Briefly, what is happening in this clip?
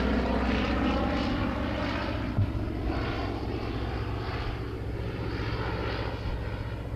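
Focke-Wulf Fw 44 J Stieglitz biplane's Siemens-Halske Sh 14 seven-cylinder radial engine and propeller running in flight.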